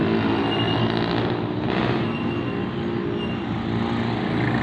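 A motor vehicle engine running steadily close by, over the general noise of street traffic.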